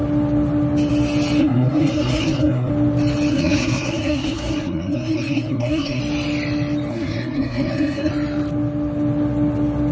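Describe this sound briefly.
Wood lathe running with a steady motor hum.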